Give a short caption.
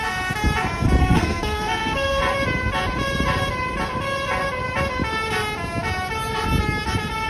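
Indonesian "telolet" bus horn: a multi-tone air horn playing a quick tune of stepping notes, over the rumble of road traffic.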